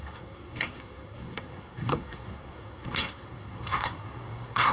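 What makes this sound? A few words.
knife chopping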